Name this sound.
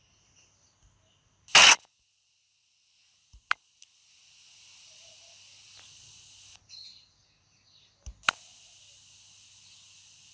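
phone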